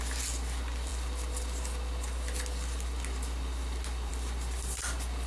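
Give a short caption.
Paper rustling and creasing as hands fold a paper airplane's wing down and press the fold flat.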